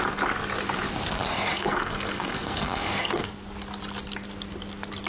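Water poured from a plastic bottle splashing into a shallow plastic toy basin, with a couple of sharper splashes, stopping about three and a half seconds in.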